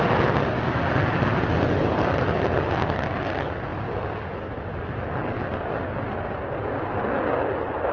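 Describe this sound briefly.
Mitsubishi F-2 fighter's single F110 turbofan at full afterburner on takeoff: a loud jet roar as it rolls down the runway and lifts off, the sound growing duller and more rumbling as the jet climbs away.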